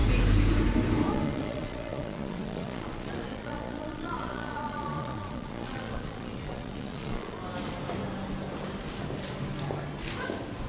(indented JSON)
{
  "title": "hilden, bismarckpassage",
  "description": "klassische kleinstädtische einkaufspassage, schritte, stimmen, hintergrundsmusiken, mittgas\nsoundmap nrw:\nsocial ambiences/ listen to the people - in & outdoor nearfield recordings",
  "latitude": "51.17",
  "longitude": "6.94",
  "altitude": "56",
  "timezone": "GMT+1"
}